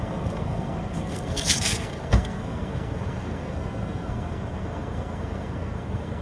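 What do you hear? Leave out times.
Kia Parkway coach's 410 hp diesel engine idling steadily.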